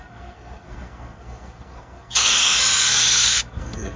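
Aerosol brake cleaner sprayed through its extension straw onto a drum-brake backing plate: one loud hissing burst of just over a second, starting about halfway through, over a steady low hum.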